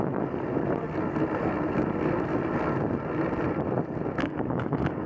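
Wind buffeting the microphone of a handlebar camera on a moving road bike, over the rolling noise of the bike on tarmac. A few sharp clicks come about four to five seconds in.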